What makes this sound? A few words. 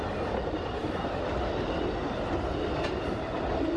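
passenger train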